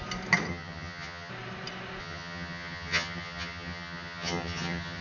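Excalibur food dehydrator running with a steady fan hum, just started on its drying cycle, with a few scattered light clicks and taps as a glass jar is handled.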